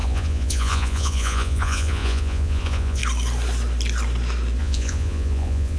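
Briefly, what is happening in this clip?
Crunchy freezer frost crunching in a dense, irregular run of crisp crunches. A steady low hum sits underneath.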